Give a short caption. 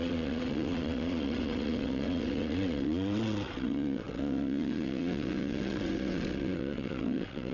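Enduro motorcycle engine running hard, its pitch rising and falling again and again as the throttle is opened and closed, with a couple of brief drops in loudness.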